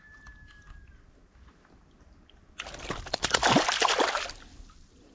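River water splashing and sloshing for under two seconds, starting about two and a half seconds in, with several sharp splashes and a gurgle.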